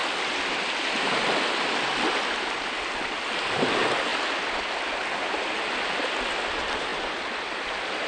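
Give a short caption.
Steady rush of small waves lapping at the water's edge.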